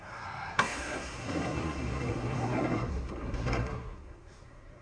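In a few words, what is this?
train doors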